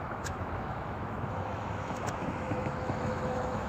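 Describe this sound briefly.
Steady outdoor background rumble, with a few faint clicks and knocks from a plastic kayak being pushed along a car's roof rack.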